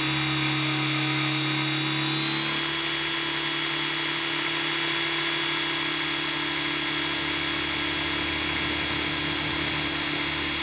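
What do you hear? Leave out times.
Align T-Rex 600 Pro RC helicopter's motor and rotor, heard from a camera mounted on the helicopter.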